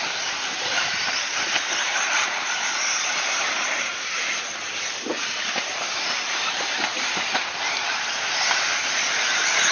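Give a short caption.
1/10-scale electric 4WD off-road RC buggies racing on a dirt track.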